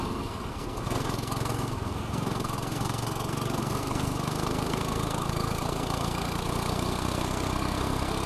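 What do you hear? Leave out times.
Go-kart engine running hard from the driver's seat, its pitch shifting as the driver lifts and gets back on the throttle.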